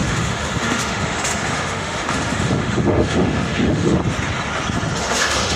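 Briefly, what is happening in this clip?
Passenger train running along the rails.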